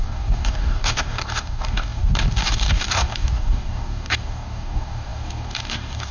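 Short scrapes, clicks and crackles of hands setting a pike tip-up in a hole in the ice, its wooden base rubbing on the ice and slush. They come in a busy cluster about a second in, then a few scattered ones, over a low rumble.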